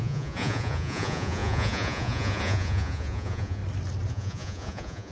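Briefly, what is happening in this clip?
A motor vehicle passing close by.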